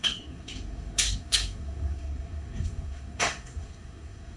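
A few light clicks and taps of small metal bolts, nuts and a hex driver being handled while fitting a model helicopter's rotor head-block bolts; the sharpest click comes about three and a half seconds in.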